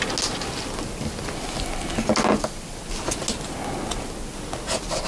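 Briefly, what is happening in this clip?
Pliers pulling a strap pin out of a smartwatch's plastic lug: a few scattered small clicks and scrapes of metal jaws on plastic and pin.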